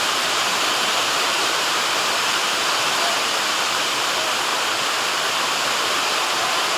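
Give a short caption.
Heavy rain pouring down steadily, a dense even hiss with no letup.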